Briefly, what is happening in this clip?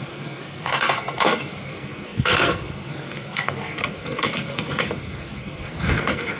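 Plastic clicks and knocks as a Brother MFC-J3530DW's printhead is unclipped and lifted out of its plastic carriage by hand. There are a handful of separate sharp clicks.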